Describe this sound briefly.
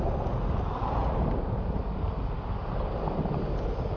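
Yamaha XMAX maxi-scooter being ridden on the road: steady engine hum with wind and road noise.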